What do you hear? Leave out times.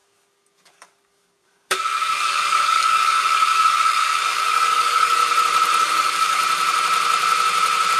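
A few faint clicks.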